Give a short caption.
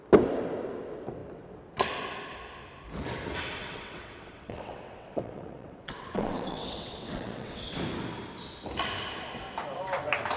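A real tennis rally: a hard cloth-covered ball struck by wooden rackets and rebounding off the court's walls, penthouse roof and floor, each knock echoing in the large hall. A few isolated knocks come first.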